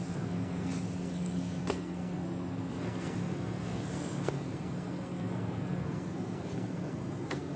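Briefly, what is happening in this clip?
A steady low mechanical hum throughout, with scattered clicks and scrapes of a metal spoon on an iron tawa as a chana dal puri is pressed and turned.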